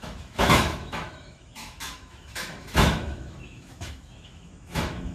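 Metal baffle grease filters being slid and pushed into the rails of a kitchen exhaust hood: sliding scrapes and metal clanks, loudest about half a second in, around two and a half seconds in and again about four and a half seconds in.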